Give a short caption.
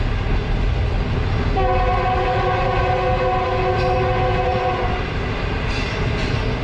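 Moving passenger express train running steadily on the rails.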